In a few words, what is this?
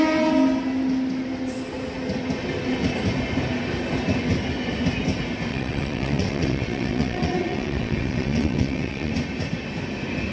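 passenger train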